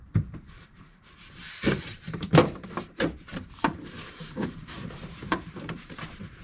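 Irregular knocks, taps and rubbing as a plastic firewall splash shield is handled and pushed into place on a UTV. The loudest knock comes about two and a half seconds in.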